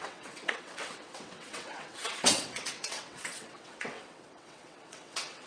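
Footsteps, scuffs and crunches of people walking over a debris-strewn tiled floor: a string of irregular short knocks, the loudest a little before the middle.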